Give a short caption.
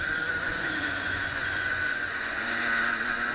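Racing kart engine heard from on board at race speed, its pitch climbing along each straight and dropping away into each corner, several times over.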